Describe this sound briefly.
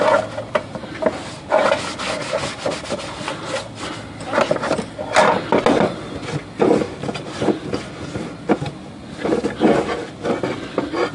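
A cloth rag rubbing and wiping over the black wrinkle-finish painted metal lid of a Royal KMM typewriter, wiping off the excess water-displacement spray. Scattered short scrapes and clicks come from handling the lid.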